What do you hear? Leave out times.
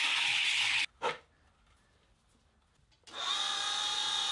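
A Deckel pantograph engraving machine running steadily, its small spinning cutter engraving a spirograph-style pattern into a block of wood.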